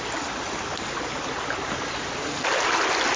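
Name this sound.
stream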